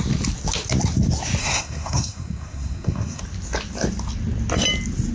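A border collie chewing pieces of fried liver, with irregular soft crunching and clicking bites.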